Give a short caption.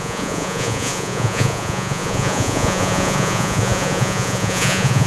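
A steady low engine rumble that grows slightly louder, with a few brief soft brushing sounds from hands smoothing a vinyl banner against a wall.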